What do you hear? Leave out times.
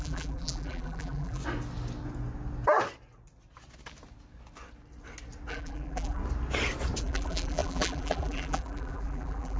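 A German shepherd giving single loud barks, about three spread through.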